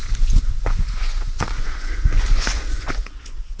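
Hiker's footsteps on a dirt forest trail, moving forward slowly: a run of irregular soft steps and crunches over a low rumble.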